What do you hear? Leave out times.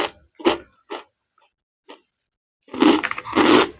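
Close-miked biting and chewing of a crunchy rolled stick snack.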